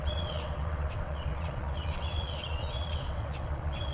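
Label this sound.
bird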